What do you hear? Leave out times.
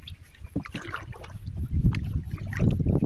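A wooden paddle stroking through river water from a small wooden canoe, with water splashing and sloshing against the hull.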